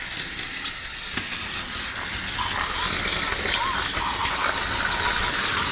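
Several battery-powered TOMY Trackmaster toy trains running together on plastic track: a steady high whirring hiss of small electric motors and gears, growing slightly louder.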